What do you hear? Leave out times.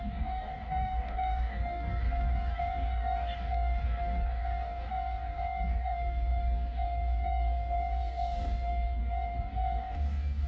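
Level-crossing warning bell ringing in evenly repeated dings over the low rumble of a diesel-electric locomotive's engine.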